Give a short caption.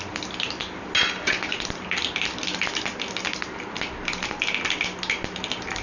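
Mustard seeds, cumin and dried red chillies frying in hot oil in a kadai for a tempering.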